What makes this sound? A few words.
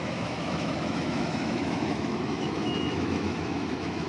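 combine harvester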